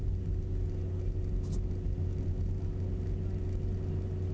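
Car driving on a snow-covered road, heard from inside the cabin: a steady low rumble of engine and tyres, with a faint steady hum above it.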